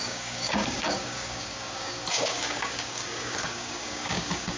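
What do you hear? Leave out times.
A few short, irregular clicks and knocks over a steady low hum, typical of a handheld camera being moved about.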